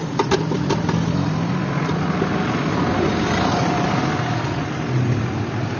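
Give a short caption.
Busy roadside ambience.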